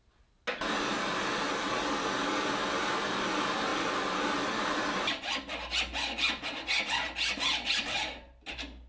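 A steady hiss starts abruptly, runs for about four and a half seconds and cuts off. Then a flat file rasps in quick back-and-forth strokes across the jaws of farrier's hoof nippers clamped in a vise, sharpening the cutting edges, with a short pause partway through.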